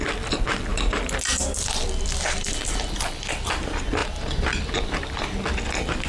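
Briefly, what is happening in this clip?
Close-miked eating sounds: biting into and chewing a fried chicken lollipop, with many irregular crunches and mouth clicks.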